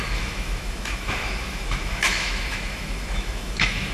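Badminton rackets striking a shuttlecock in a rally: sharp pops roughly a second and a half apart, the loudest about two seconds in, ringing briefly in the hall. Short high squeaks of sports shoes on the wooden court floor in between.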